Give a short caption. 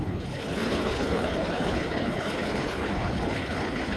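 Steady noise of a vehicle in motion, with strong low-end rumble and an even hiss up through the mid frequencies.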